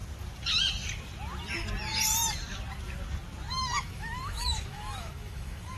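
Rhesus macaques giving a string of short, high squeals and chirping calls, the loudest about two seconds in, over a low steady rumble.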